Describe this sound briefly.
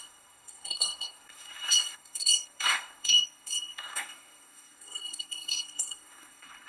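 Dried beet strips dropped a few at a time into a glass bottle: irregular clinks, each with a brief high ring from the glass.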